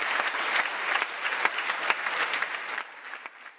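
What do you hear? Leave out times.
Audience applause in a concert hall.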